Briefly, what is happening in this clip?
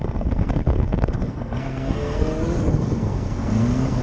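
Drift car's engine, heard from a camera mounted on the car's side, revving up and down repeatedly through slides on a wet track.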